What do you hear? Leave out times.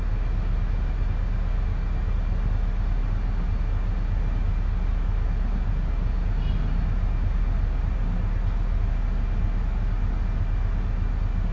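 Steady low hum and rumble with hiss and a faint high whine, unchanging throughout: background noise on the recording's microphone.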